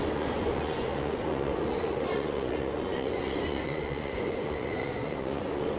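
Subway train running through a tunnel, heard from inside the car: a steady, loud rumble of wheels on rail, with a faint high wheel squeal in the middle.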